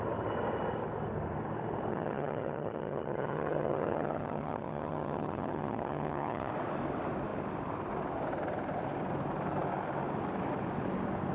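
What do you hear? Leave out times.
British Army Apache Mk1 attack helicopter flying past, its rotor and twin Rolls-Royce Turbomeca RTM322 turboshaft engines giving a steady, unbroken drone.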